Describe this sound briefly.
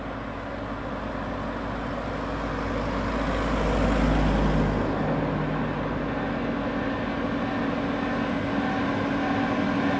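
John Deere combine harvester's diesel engine running as the machine drives along the road, growing steadily louder as it approaches.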